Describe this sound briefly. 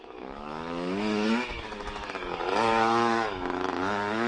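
1983 Honda CR50's 50cc two-stroke engine revving up and easing off over and over as the bike is ridden, its pitch climbing and dropping in repeated waves. It grows louder and fainter several times.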